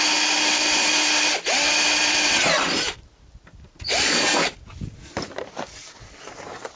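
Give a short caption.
Cordless drill drilling holes through a fibreglass front spoiler lip: three runs of a steady motor whine with brief pauses between them, the last winding down in pitch.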